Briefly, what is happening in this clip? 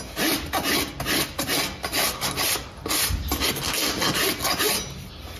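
Farrier's driving hammer striking horseshoe nails through a steel shoe into the hoof wall, in bursts of quick strikes separated by pauses.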